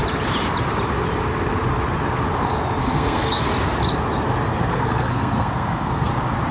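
Rural outdoor ambience: a steady low rumble with a scattering of faint, short bird chirps.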